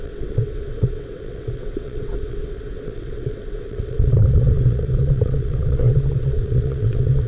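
Muffled underwater sound of river current heard through a submerged action camera's housing: a low rumble that grows louder about four seconds in, with a few faint ticks.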